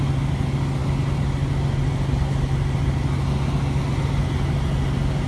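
Helicopter in flight: a loud, steady drone of engine and rotor with a strong low hum.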